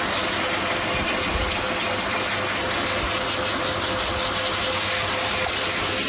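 High-velocity dog grooming dryer running steadily, a rush of blowing air with a steady motor whine, blowing through a Bernese mountain dog's wet coat.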